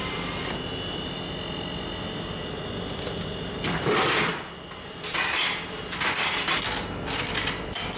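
Drink vending machine mechanisms over a steady hum: a loud clatter about four seconds in, then a run of shorter rattles and clicks.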